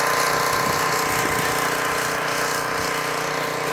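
A small engine running steadily at one even pitch, a constant hum with no change in speed.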